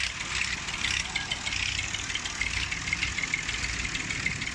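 Background voices of people talking over a steady low engine rumble.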